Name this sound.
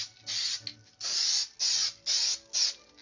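aerosol spray can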